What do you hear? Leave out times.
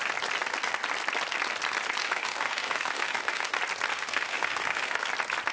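Studio audience applauding, a dense, steady clapping.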